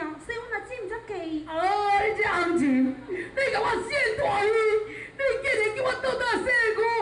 Beitou, Taipei - Taiwanese Opera
Taiwanese Opera, Zoom H4n + Soundman OKM II
北投區, 台北市 (Taipei City), 中華民國, 21 July 2013, 21:05